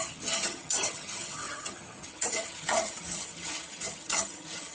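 Steel spoon stirring and scraping coriander seeds, chana dal, fenugreek and dried red chillies as they roast in a nonstick pan, with the seeds rattling and a sharp click of the spoon against the pan every second or so.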